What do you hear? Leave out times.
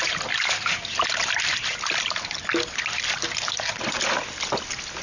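Water splashing and sloshing in a plastic basin as gloved hands rub and swish peeled sweet potatoes and carrots to wash them.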